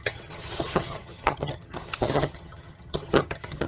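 Cardboard action-figure box and its clear plastic tray being handled: the box flap is opened and the blister tray slid out, with rustling, scraping and a series of short knocks, the loudest about three and a half seconds in.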